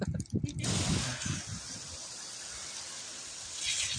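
Pressure washer's rinse stream, thrown through a shooter tip, hissing steadily as it sprays house siding, starting about half a second in.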